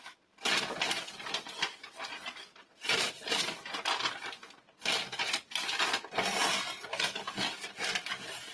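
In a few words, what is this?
paper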